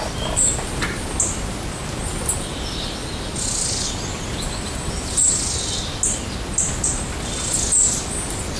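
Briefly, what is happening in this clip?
Small birds chirping and singing on and off, with many short high-pitched calls, faint over a quiet background.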